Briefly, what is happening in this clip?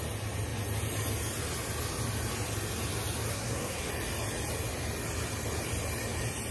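Brazing torch flame hissing steadily while a copper refrigerant line joint is brazed on a walk-in cooler compressor.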